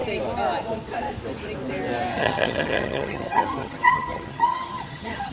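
Indistinct chatter of a gathered crowd, with a dog giving three short, high yips between about three and four and a half seconds in.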